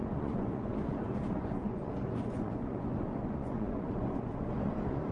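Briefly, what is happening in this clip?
Steady rushing cabin noise of an Airbus A350-900 airliner in cruise, heard from inside the cabin, with a few faint light clicks over it.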